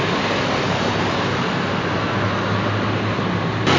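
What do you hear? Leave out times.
Jet airliner engine noise at the runway, changing abruptly at several cuts in the footage. While a twin-engine widebody rolls past on the runway, a steady engine hum over the jet noise drops sharply in pitch as the aircraft goes by.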